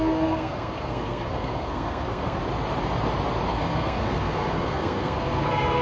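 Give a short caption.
Heavy rain and traffic on a flooded road, a steady hiss of rain and tyres through water.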